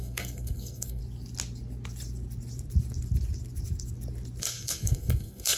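Balisong trainer being flipped through ladders, its handles and pivots clicking and clacking: a few light clicks, then a quick flurry of sharper clacks near the end.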